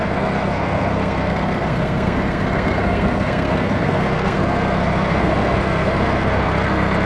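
A wooden fishing boat's engine running steadily under way, with water rushing and splashing along the hull.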